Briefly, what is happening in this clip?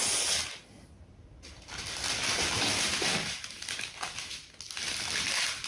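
Small clear plastic bags of diamond-painting drills crinkling as they are handled, in stretches.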